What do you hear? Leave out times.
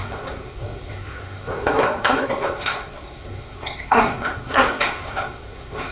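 Spanner working the brass compression nuts of a radiator valve onto 10mm copper pipe: scattered clicks, light knocks and small metallic clinks as the nuts are nipped up.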